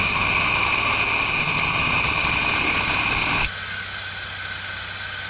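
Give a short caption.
Bandit Beast 3680 horizontal grinder running close up while chipping logs.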